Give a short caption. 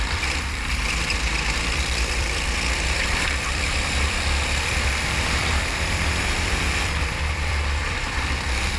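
Racing kart engine running at speed, its pitch repeatedly rising and falling, over a constant heavy low rumble.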